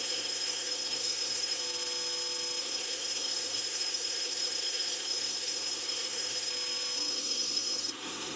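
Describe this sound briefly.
CNC router running, its router spindle giving a steady high whine over a lower motor hum.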